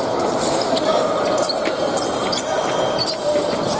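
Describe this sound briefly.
Busy sports-hall ambience of many indistinct voices, with fencers' feet stamping and thudding on a metal piste and short sharp clicks scattered through.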